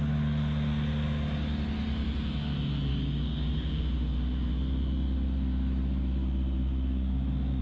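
Race car engines running at low, steady revs as GT3 cars roll slowly past one after another: a Ferrari GT3 car, then a BMW M6 GT3's twin-turbo V8 coming close from about two and a half seconds in.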